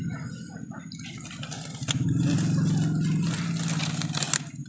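A low, fluttering drone that fades after the first second and swells again from about two seconds in, under light rustling and scraping of dry leaves and soil as hands work a fishing line at an eel burrow. A few sharp clicks come near the end.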